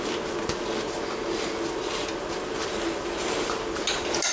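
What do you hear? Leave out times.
Metal hand tools clinking and tapping against a steel faceplate and its centre nut.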